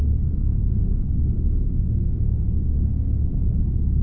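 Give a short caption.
Cessna 172's engine and propeller droning steadily at low power in the cockpit through touchdown and the landing roll.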